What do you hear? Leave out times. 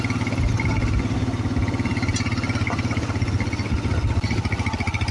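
Motorcycle engine running at low revs with an even pulsing beat as the bike is ridden slowly up a rough, stony dirt track, with a few louder surges.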